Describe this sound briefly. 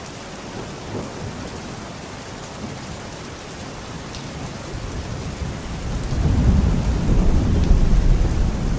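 Steady rain with rolling thunder.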